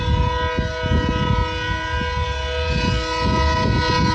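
Horn of WDG-3A twin diesel locomotives leading an express, sounding one long blast of several tones at once. It is held for almost five seconds and cuts off sharply near the end, over an uneven low rumble.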